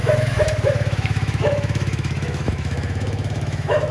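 A small engine idling with a rapid, even pulse, with a few short high squeaks over it.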